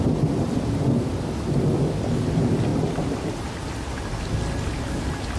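A low, rough rumbling noise, strongest in the bass and fluctuating in loudness, with no clear pitched sound.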